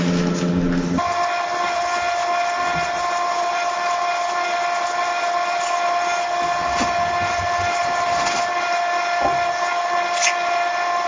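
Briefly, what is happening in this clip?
Rubbing, scraping and small knocks of gloved hands and a rag working on a metal fuel oil filter canister, over a steady hum with a clear tone.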